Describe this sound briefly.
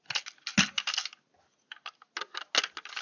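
Hands handling a toy train's box and packaging: irregular bursts of clicks and rustling.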